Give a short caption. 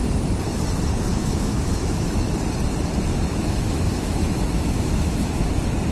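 Steady low rushing rumble of wind buffeting the camera's microphone.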